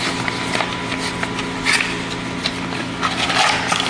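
A small cardboard box being handled and opened by hand: light rustling and scraping with a few sharp taps, the loudest about one and a half seconds in and around three and a half seconds in, over a steady low hum.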